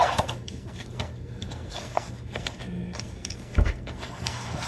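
Hands pressing and smoothing a rolled diamond painting canvas and its plastic cover film flat on a table: faint crinkling and crackling of the film, busiest at the start, with one soft thump almost four seconds in.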